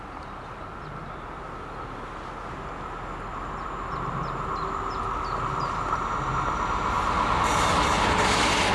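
Voith Maxima diesel-hydraulic locomotive running light toward the listener, growing steadily louder. It passes close near the end with a rush of engine and wheel noise, and its engine note drops in pitch as it goes by.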